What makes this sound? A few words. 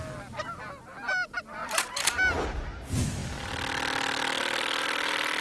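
goose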